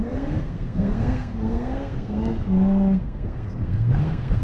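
BMW E36 rally car engine revving hard under acceleration, its pitch climbing and dropping back again and again as the driver shifts and lifts, held high briefly near the middle and climbing again near the end.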